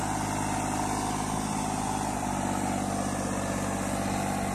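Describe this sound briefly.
New Holland 5620 tractor's diesel engine working under load as it pulls a trolley heaped with paddy.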